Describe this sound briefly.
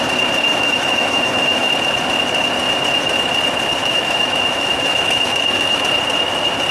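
Class 40 diesel locomotive 40106 giving its steady high turbocharger whistle, the sound that earned the class the nickname 'Whistler', over the rumble of its English Electric engine as it draws slowly away with a Class 37 behind.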